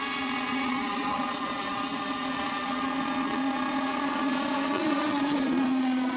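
Several radio-controlled racing boats running flat out together in a steady, high-pitched drone, their engine notes overlapping. About five seconds in, one boat's pitch bends up and then falls away as it passes.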